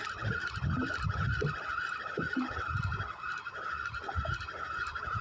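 Choppy sea water slapping irregularly against a small wooden boat's hull, with wind buffeting the microphone and a steady high hum over it.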